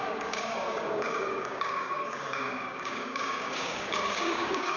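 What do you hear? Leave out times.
Table tennis rally played with sandpaper bats.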